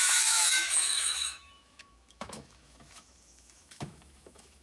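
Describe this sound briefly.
A power saw cutting through wooden boards in three bursts.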